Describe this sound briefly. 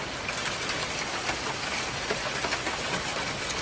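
Heavy rain mixed with hail pouring down steadily.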